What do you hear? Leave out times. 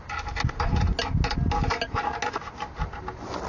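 Small metal clicks and clinks of a hand wrench being fitted to and turned on a brass fitting on an air compressor tank, with a few dull bumps among them.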